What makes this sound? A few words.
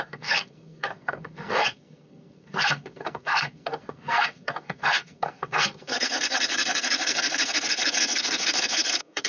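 woodworking tools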